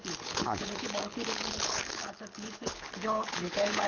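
Clear plastic wrappers on packed suits crinkling and rustling as the packets are handled and laid down on top of one another.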